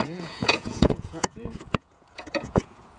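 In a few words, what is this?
tools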